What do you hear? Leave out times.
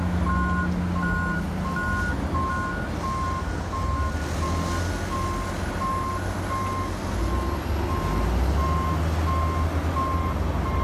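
Caterpillar 336E hydraulic excavator's diesel engine running under load as it swings and dumps bucketfuls of gravel, with the gravel pouring and clattering.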